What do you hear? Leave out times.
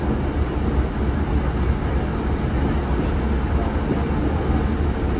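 Yurikamome 7500-series rubber-tyred automated guideway train running along its guideway, with a steady rolling rumble.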